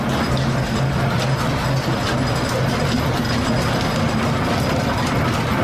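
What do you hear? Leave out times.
Stationary steam engine driving a line-shaft machine shop, running steadily with a busy mechanical clatter and the whir of flat belts and pulleys.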